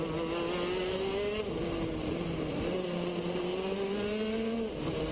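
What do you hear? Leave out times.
KZ2 kart's 125cc two-stroke single-cylinder engine running at racing speed, its note rising and falling with the throttle.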